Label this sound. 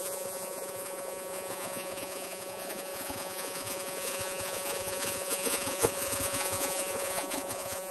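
vacuum cleaner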